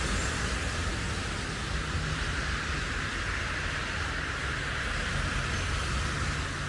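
Steady outdoor background noise of road traffic with a low, fluttering rumble, fading away near the end.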